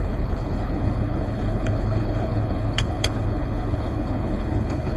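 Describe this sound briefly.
John Deere 7800 Power Shift tractor's six-cylinder turbodiesel running steadily, heard from inside the cab.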